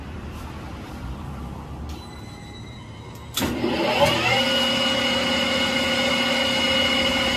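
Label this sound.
lathe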